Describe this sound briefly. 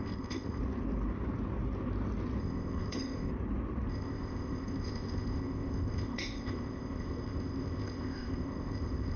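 Metal chopsticks clinking now and then against a ceramic bowl as noodles and greens are stirred and lifted out of broth, a dozen or so sharp separate clicks.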